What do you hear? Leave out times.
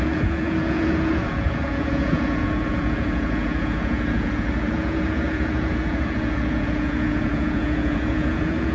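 Volvo ECR88D excavator's diesel engine running while its hydraulics work the boom and arm, the engine note stepping up and down as the hydraulic load comes on and off.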